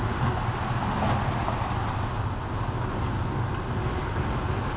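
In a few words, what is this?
traffic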